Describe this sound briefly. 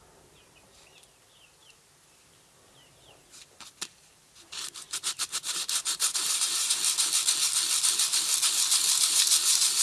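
A small metal lure piece rubbed by hand back and forth on a sanding disc in rapid strokes, a dry scratchy scraping.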